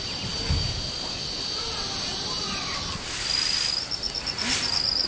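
Insects shrilling in a rural orchard: a steady high-pitched buzz, joined about two-thirds of the way in by a rapid pulsing trill at much the same pitch.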